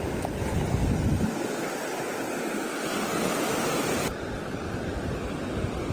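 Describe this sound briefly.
Ocean surf breaking and washing up a sandy beach: a steady rush of waves.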